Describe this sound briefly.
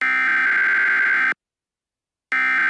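Emergency Alert System tones in a homemade mock alert.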